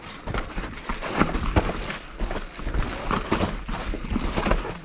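A carbon enduro mountain bike, a 2019 YT Capra CF Pro Race, rattling and clattering as it is ridden fast down a rough trail: a rapid, irregular run of knocks and clicks from the tyres and frame hitting roots and rocks.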